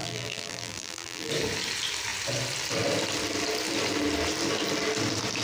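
Spice-coated fish pieces frying in hot oil in a pan: a faint sizzle with scattered small crackles.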